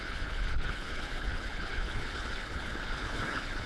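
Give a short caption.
Whitewater river rushing steadily around an inflatable raft, with wind rumbling on the microphone.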